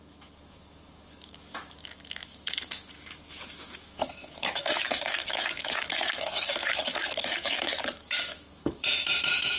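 A metal spoon stirs thin batter in a glass mixing bowl, scraping and clicking against the glass for several seconds. Near the end come a few sharp, ringing clinks of the spoon on the glass.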